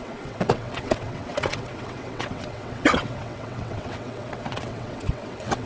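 Scattered clicks and knocks of equipment and tools being handled, the loudest about two and a half seconds in, over a steady low electrical hum.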